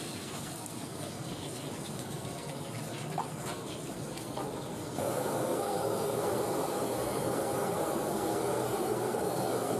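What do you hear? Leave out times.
A handheld gas blowtorch hisses as it singes the hooves and skin of animal legs.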